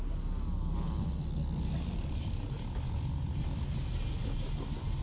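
Sportfishing boat's engines running with a steady low rumble.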